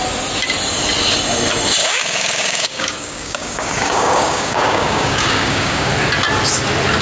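Assembly-shop background noise with scattered light clicks and knocks of metal motorcycle parts being handled.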